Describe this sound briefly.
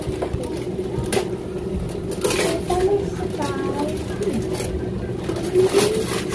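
Gift-wrapping paper rustling and ripping in a few short tears as a present is unwrapped, over faint background chatter.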